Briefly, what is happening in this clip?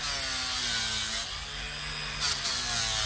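Angle grinder working a cedar carving.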